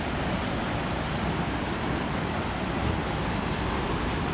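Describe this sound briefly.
River water rushing steadily over a shallow rapid, a constant even roar of white water.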